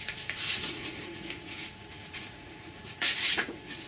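Paper rustling as a printed warranty booklet is handled and opened, with a sharp crackle of paper about three seconds in and a second one just after.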